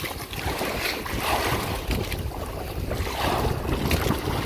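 Sea water sloshing and splashing against the side of a small wooden boat, with wind buffeting the microphone.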